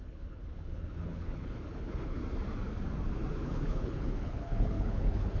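City street ambience fading in: a steady low rumble of traffic.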